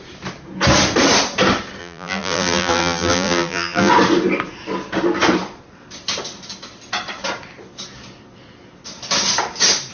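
A child's spoon clattering and scraping in a metal-lined suction bowl, in quick irregular knocks, in two bouts with a quieter gap between them.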